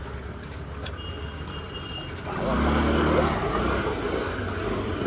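A motor vehicle's engine running as it passes, getting louder about two and a half seconds in and swelling again near the end.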